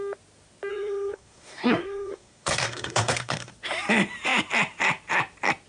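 Telephone busy tone: a steady beep switching on and off about once a second, heard after the other party has hung up, which stops a little after three seconds in. Over the middle, a few sharp clicks and a quick run of short voice sounds without words, each falling in pitch.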